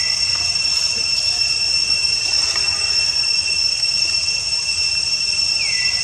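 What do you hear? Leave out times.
Steady high-pitched drone of insects, such as cicadas or crickets, over a low background rumble.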